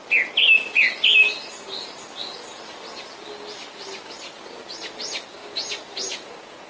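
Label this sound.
bird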